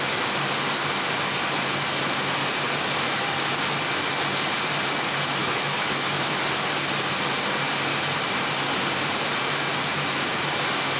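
Heidelberg Speedmaster SM 74 sheet-fed offset press running: a steady, even machine noise with a low hum and a faint high whine.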